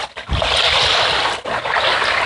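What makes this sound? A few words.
sea waves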